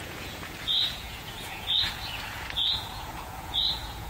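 A bird repeating a short, high call note about once a second, four times, faint over quiet outdoor background noise.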